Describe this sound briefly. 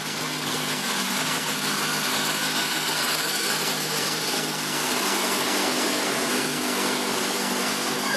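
2005 Yamaha YZF-R1's inline four-cylinder engine idling steadily on its stock exhaust.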